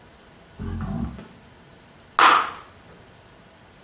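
Two dyed hard-boiled eggs struck together once in an egg fight: a single sharp shell-on-shell knock about two and a half seconds in. It comes after a faint low sound about a second in.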